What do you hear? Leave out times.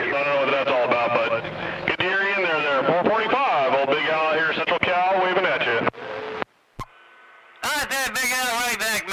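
Men's voices talking over a CB radio, heard through the receiver's speaker.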